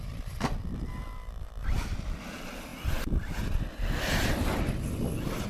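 Wind buffeting the microphone, with an Arrma Nero 4WD BLX RC monster truck's brushless electric motor running and its tyres on gravel, growing louder from about one and a half seconds in as it drives close past and fading near the end. A sharp knock about three seconds in.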